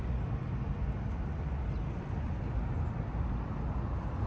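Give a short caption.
Steady low rumble of outdoor road traffic.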